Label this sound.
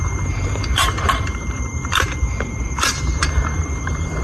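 rifle handling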